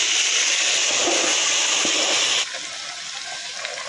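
Masala-stuffed brinjals sizzling in hot oil as they go into the pot, with a few faint spatula scrapes. The loud sizzle drops suddenly about two and a half seconds in and settles to a quieter steady sizzle.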